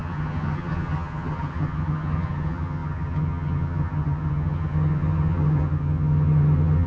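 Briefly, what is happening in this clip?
BMW M340i's turbocharged B58 inline-six, running through a catless downpipe, heard from inside the cabin while driving at low, steady revs.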